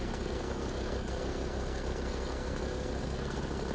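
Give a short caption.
A paramotor engine running loud and steady.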